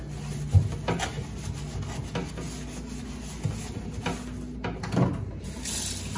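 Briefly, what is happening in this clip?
Kitchen tap running into a stainless steel sink as plastic refrigerator door shelves are scrubbed and rinsed under it, with a few sharp knocks of the plastic bumping the sink.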